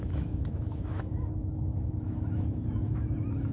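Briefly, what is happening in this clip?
A steady low mechanical hum with a couple of steady tones, and a few faint knocks.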